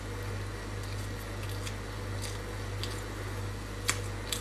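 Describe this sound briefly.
Close-up wet, squishy chewing of soft matcha crêpe cake with small mouth clicks and light spoon taps, over a steady low hum that is the loudest thing throughout.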